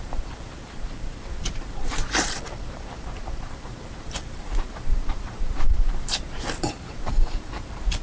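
A person slurping cold naengmyeon noodles in a string of short hissing sucks, the longest about two seconds in, with chewing between them.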